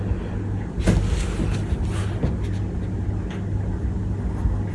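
Oil-based coloured pencil rubbing on paper as it is pressed hard, with a light knock about half a second in and a few softer ticks, over a low steady hum.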